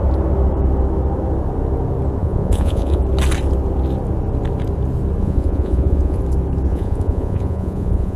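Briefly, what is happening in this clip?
Steady low rumble.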